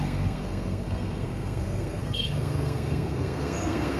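Motor vehicle engine running steadily, with a brief high chirp and click about two and a half seconds in.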